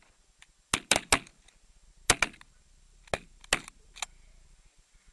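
A camouflaged shotgun being reloaded: about eight sharp metallic clicks and knocks, some in quick pairs, over about three seconds.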